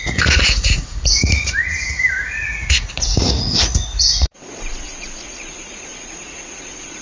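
Forest birds chirping and whistling, mixed with several sharp knocks or cracks. About halfway through, the sound cuts off abruptly to a faint background with one steady high-pitched tone.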